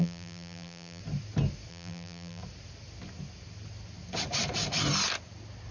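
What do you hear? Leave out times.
Cordless drill boring through a sheet-metal vehicle floor.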